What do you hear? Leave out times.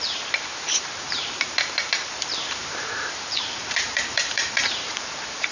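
Sharp clicks in quick runs from snail shells being handled and picked at with a bamboo stick while eating.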